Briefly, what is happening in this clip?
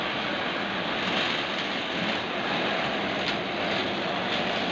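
Homemade wood rod rounding machine running steadily. Its electric motor drives the spinning cutter head by a belt while wooden sticks are fed through and shaved round, with a few faint clicks.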